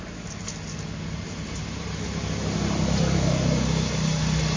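A motor vehicle's engine hums steadily in the distance and grows louder from about halfway through, as if it is approaching.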